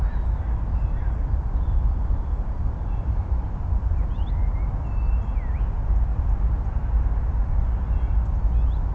Enregistré dans la poubelle de Fiskisland, on entend mouche, oiseaux et bruits forestiers couvert par la route.